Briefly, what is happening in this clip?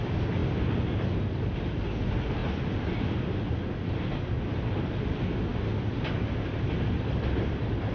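Long coal train of loaded hopper cars rolling steadily across a steel truss swing bridge: a continuous rumble with a steady low drone underneath.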